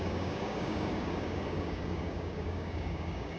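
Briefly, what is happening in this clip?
A train running through the station.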